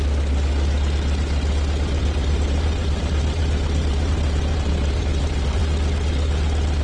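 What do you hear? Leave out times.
Wright R-975 nine-cylinder radial engine of a Vultee BT-15 running steadily at low power on the ground, propeller turning, with a deep, even drone. It is being fed fuel by the hand wobble pump because the engine-driven fuel pump is defective.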